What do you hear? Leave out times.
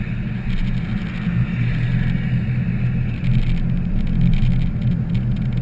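Road and engine noise heard from inside a moving car, a steady low hum, with short, irregular bursts of higher-pitched noise on top.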